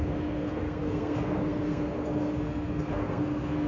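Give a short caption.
Steady low rumble of a taxiing Boeing 747-8's four GEnx jet engines.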